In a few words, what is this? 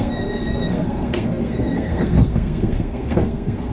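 electric train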